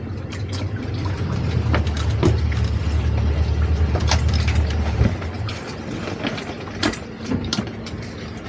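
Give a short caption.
Towboat engine throttled up.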